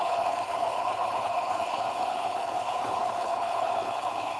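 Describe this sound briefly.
Unimat 3 mini lathe running steadily, its small motor and belt drive humming while it turns a cast-iron camshaft blank.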